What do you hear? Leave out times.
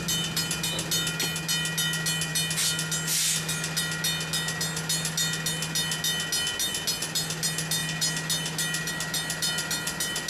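Railroad grade-crossing warning bells ringing rapidly and steadily over the low, steady running of a train working through the crossing. The train noise swells a few times along the way.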